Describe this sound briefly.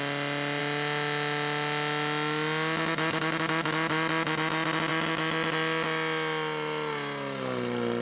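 Portable fire pump's engine running hard at high revs while it pumps water out through the attack hoses to the jets.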